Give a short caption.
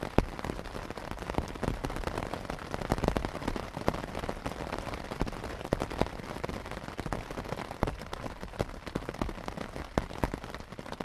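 Rain falling on the canvas of a Polish army poncho tent, heard from inside: a dense, steady patter with many sharper individual drop hits.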